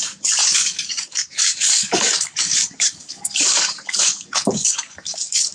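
Close, wet smacking and squishing mouth sounds from a monkey cradling her infant, coming irregularly a few times a second.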